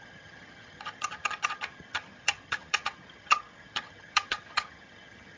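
Otis-style square Lexan elevator call button on an Adams Survivor contact block, pressed and released repeatedly by finger: a run of sharp clicks starting about half a second in, rapid at first and then more spaced out, stopping about four and a half seconds in.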